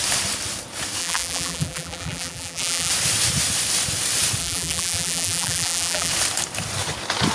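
Dry grass and dead leaves rustling and crackling as a large bundle of dry grass is handled and shoved into a debris hut, louder from about two and a half seconds in.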